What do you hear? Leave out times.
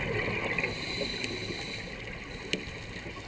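Underwater sound on a scuba dive.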